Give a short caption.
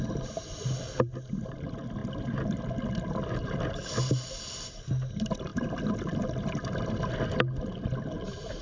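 Scuba regulator breathing, heard underwater.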